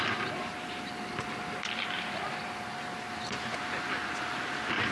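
A basketball striking the outdoor court and hoop: a few separate sharp bangs, the loudest about two seconds in, with faint players' voices.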